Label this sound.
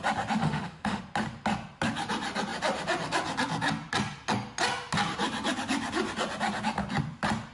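file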